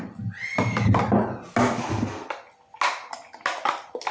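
A metal spoon stirring a thick, wet hair-mask mixture in a glass cup, scraping through it and clicking against the glass, with a quick run of sharp taps in the last second and a half.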